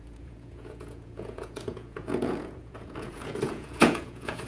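Cardboard box being handled and its end flap worked open by hand, with light rustling and scraping of the card and one sharp click about four seconds in.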